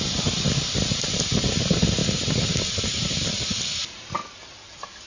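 Wood campfire burning close up: a steady hiss with scattered sharp crackles over a low fluttering of the flames, cutting off abruptly about four seconds in. A few faint ticks follow.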